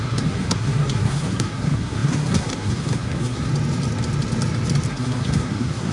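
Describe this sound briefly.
Steady low mechanical drone of city background noise: an even rumble that holds level throughout, with a faint hum above it and a few faint ticks.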